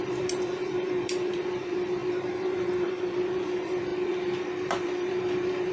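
A metal spoon stirring thick cold kefir soup in a stainless steel pot, with four light clinks of the spoon against the pot, over a steady hum.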